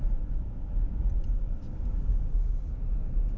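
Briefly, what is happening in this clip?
Steady low rumble of road and engine noise inside the cab of a moving vehicle as it drives along a city street.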